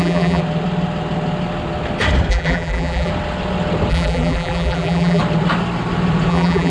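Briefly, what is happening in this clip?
John Deere utility tractor's diesel engine running steadily, with scattered metallic knocks.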